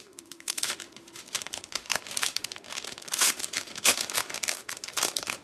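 Thick foil wrapper of a trading card pack being torn open and peeled back by hand: a dense run of crinkling and crackling, loudest about two-thirds of the way in, stopping abruptly at the end.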